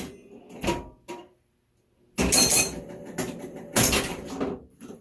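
Super Flite electromechanical pinball machine in play: sharp mechanical clacks and knocks from its solenoids, flippers and relays, coming in irregular clusters with a brief lull in the middle.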